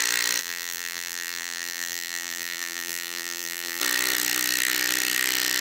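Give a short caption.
Makita TW004G 40Vmax cordless impact wrench hammering continuously as it drives an M12 × 125 mm coach screw into a timber block.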